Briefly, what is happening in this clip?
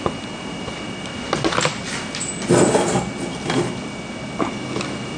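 Handling noise of a small metal vise and lock-picking tools.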